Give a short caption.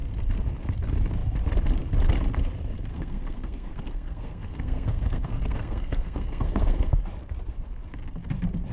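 Downhill mountain bike ridden fast down a dirt singletrack: heavy wind rumble on the camera microphone, with tyres on dirt and the bike clattering over bumps in irregular knocks.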